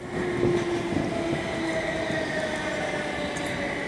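Class 458 electric multiple unit pulling out, its traction equipment giving a steady electric whine of several tones over a rumble, one tone sinking slightly in pitch.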